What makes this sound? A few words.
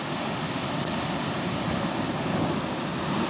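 waves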